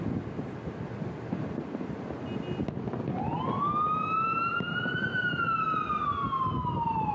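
Fireworks going off, with a few sharp bangs over a steady low rumble. From about three and a half seconds in, an emergency vehicle siren wails: it rises, falls slowly over several seconds, and starts rising again near the end.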